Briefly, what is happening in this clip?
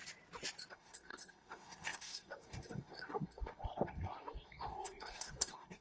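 Rustling and soft knocks of a heavy blanket being shaken out and folded, with a few short whining sounds.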